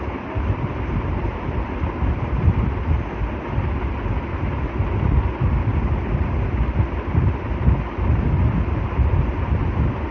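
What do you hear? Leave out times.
Steady background rumble under a hiss, uneven in level, with a faint steady hum.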